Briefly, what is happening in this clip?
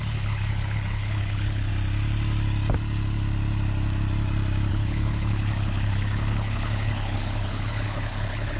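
Triumph Daytona Moto2 765's three-cylinder engine idling steadily through an Arrow exhaust.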